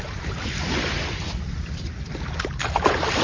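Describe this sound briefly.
Sea waves washing up on a sandy beach.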